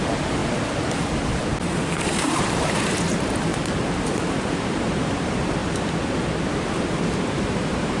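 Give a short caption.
Steady rush of water running over a weir.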